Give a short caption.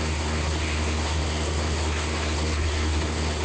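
Large band sawmill running steadily, its drive giving a loud, constant low hum.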